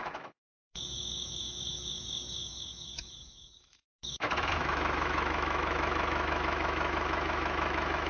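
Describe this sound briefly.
Miniature toy tractor's small motor running with a dense, rattling chug as it drives along, towing a water-tanker trailer. It is heard in two long stretches broken by abrupt cuts, with a high, shrill buzz filling the gaps between them.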